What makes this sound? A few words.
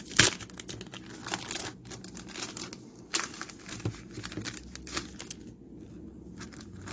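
plastic sleeve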